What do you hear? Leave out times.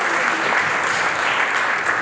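Audience applauding.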